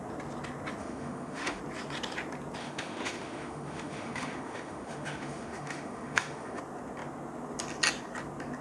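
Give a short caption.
Long cardboard box of a T5 LED tube light handled and turned over in the hands: faint scattered rubs and clicks of fingers on cardboard.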